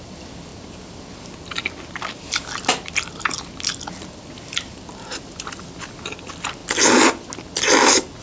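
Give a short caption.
Close-miked eating: soft chewing of chashu pork and oil-dressed ramen noodles with many small wet clicks.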